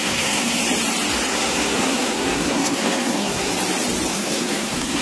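Car engines running at a roadside jump start, under a loud, steady rush of passing highway traffic with a low hum beneath it.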